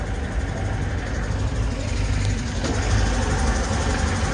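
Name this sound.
outboard motor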